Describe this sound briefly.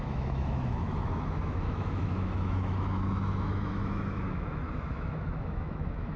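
Steady low rumble.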